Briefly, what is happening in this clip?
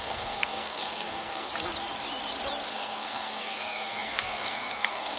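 A dense chorus of field insects: a steady high chirring with a fast, even pulse.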